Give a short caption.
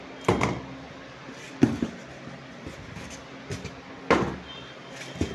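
Cardboard shipping box being handled, its flaps moved and pressed, giving a series of irregular knocks and thuds.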